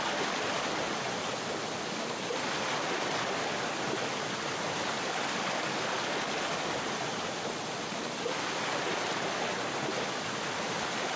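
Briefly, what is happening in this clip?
Champagne bubbles fizzing over gentle ocean waves lapping.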